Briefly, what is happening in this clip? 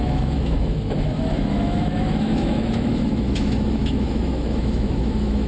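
1989 BMW 325i's M20B25 inline-six with a Spec E30 exhaust, heard inside the stripped-out cabin, driven at low speed with the revs rising and dropping several times as it pulls away.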